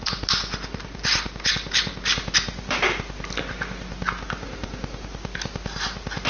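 Hard plastic parts of a DJI Mavic 2 drone remote controller being handled. Irregular small clicks and scrapes follow as the control sticks are fitted, with one sharp click about half a second in.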